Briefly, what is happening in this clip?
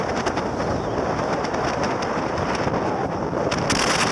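Wind buffeting the microphone over the steady road and engine noise of a moving car.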